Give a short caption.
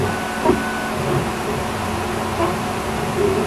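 Vector 3 3D printer's stepper motors whining faintly as the print head moves while printing, in steady tones that change pitch and stop as one move gives way to the next.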